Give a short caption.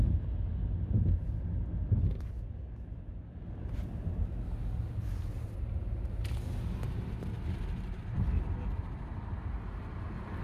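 Road noise inside a moving car at highway speed: a steady low rumble of tyres and engine, with a few short thumps along the way.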